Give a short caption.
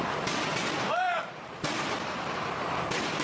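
Repeated gunfire from shipboard guns, single shots and quick strings of shots at irregular intervals.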